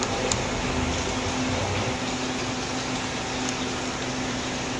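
Steady hum and airy hiss of aquarium equipment running, such as air pumps and filters, with a few faint clicks in the first half second.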